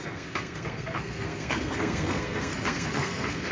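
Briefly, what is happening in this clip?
Corn windmill's wooden gearing and millstones running while milling grain: a steady rumble with irregular clattering knocks.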